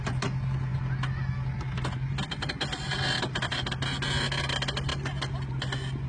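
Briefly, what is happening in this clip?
Lifted Jeep Grand Cherokee WJ's engine running steadily under load as it crawls over rough ground, with many sharp clicks and knocks.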